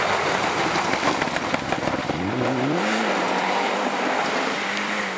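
Mitsubishi Lancer Evolution rally car driven hard on loose gravel, its turbocharged four-cylinder engine at high revs. The engine pitch climbs sharply about two and a half seconds in as the car accelerates out of the corner, then holds a steady high note, over the hiss and spatter of gravel thrown up by the tyres.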